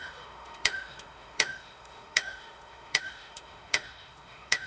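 A metal stake is hammered into the ground with seven even blows, about one every three-quarters of a second. Each blow is followed by a short metallic ring.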